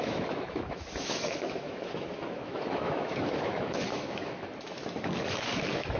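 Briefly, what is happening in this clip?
New Year's Eve fireworks and firecrackers going off in a continuous barrage of cracks and bangs, with several heavier booms among them.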